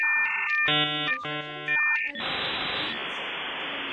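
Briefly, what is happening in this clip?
Dial-up modem connection sound: a series of steady beeping tones that change pitch in steps.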